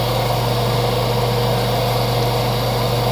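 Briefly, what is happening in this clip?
Steady hum and hiss of motor-driven paint-booth equipment running.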